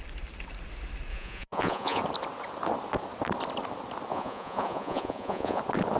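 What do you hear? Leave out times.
Kayak paddle strokes on fast floodwater: irregular splashes and sharp knocks over a steady rush of water, with low wind rumble on the microphone at times.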